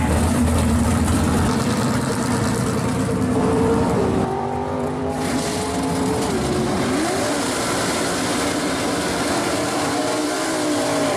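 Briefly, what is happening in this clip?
Drag-racing V8 muscle car engines, among them a 1965 Pontiac GTO's: a deep idle rumble.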